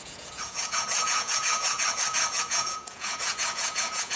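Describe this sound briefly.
Steel pocket-knife parts being worked by hand with a file and abrasive.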